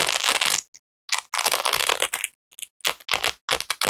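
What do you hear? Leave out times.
Hook-and-loop (Velcro) fastener being ripped apart again and again close to the microphone.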